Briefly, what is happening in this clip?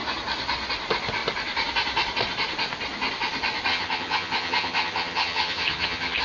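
Small dog panting rapidly.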